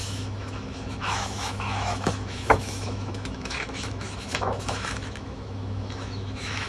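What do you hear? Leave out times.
Pages of a large photobook magazine being turned and smoothed flat by hand: paper swishes and rustles with scattered sharp taps and clicks.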